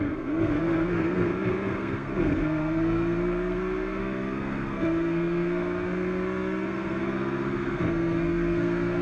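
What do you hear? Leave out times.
Nissan GT-R's twin-turbo V6, heard from inside the cabin, accelerating hard through the gears: the engine note climbs and drops back with each of about four quick upshifts.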